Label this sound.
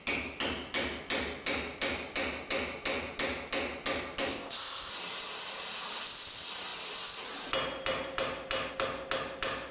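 hammer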